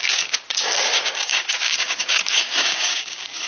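Dry quaking aspen leaf crinkling and crackling in the fingers close to the microphone, a quick run of irregular rustles.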